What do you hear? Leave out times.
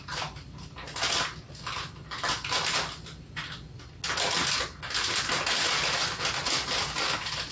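A bag of precooked corn flour crinkling and rustling as flour is shaken out of it into a stainless steel bowl, in several bursts.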